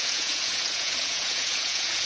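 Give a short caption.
A small stream running over rocks, a steady rush of water.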